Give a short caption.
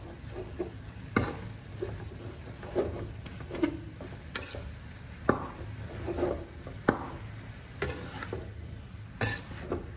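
Water spinach sizzling as it is stir-fried in a metal wok.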